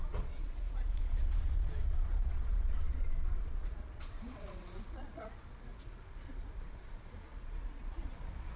Standing on the corner of Queen Street and Albany Street
Devon, UK